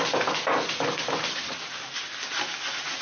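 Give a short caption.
Shellac-finished wooden cabinet door being buffed by hand with fine steel wool and paste wax.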